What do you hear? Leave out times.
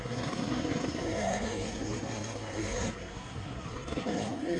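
2005 Kawasaki KX125's single-cylinder two-stroke engine being ridden hard on a motocross track, its pitch rising and falling again and again as the throttle is opened and closed through the turns, heard from the rider's onboard camera.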